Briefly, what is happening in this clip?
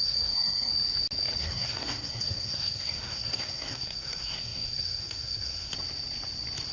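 Insects droning with one steady, high-pitched tone.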